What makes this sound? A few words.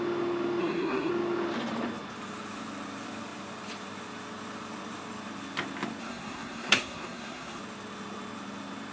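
lathe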